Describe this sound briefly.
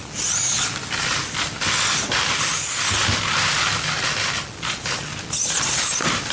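Servo motors of the small Kirobo humanoid robot whirring as it moves its arms and legs. Several short, high-pitched whirs rise and fall in pitch.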